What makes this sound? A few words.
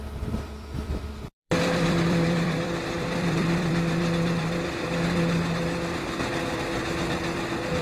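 olive harvester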